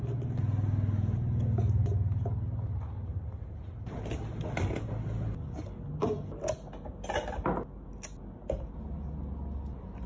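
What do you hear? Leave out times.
Plastic and paper drink cups handled on a wooden counter.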